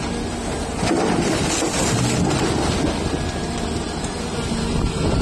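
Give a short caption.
Volvo EC480DL excavator's diesel engine running steadily.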